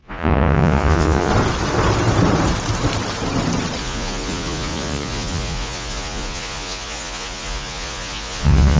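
Thunderstorm: steady rain with a rumble of thunder as it starts and another rumble near the end.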